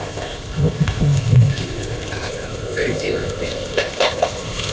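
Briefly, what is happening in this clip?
Oil sizzling steadily in a frying pan as cottage-cheese syrniki are laid in to fry, with scattered knocks and clinks of the plate and utensil against the pan.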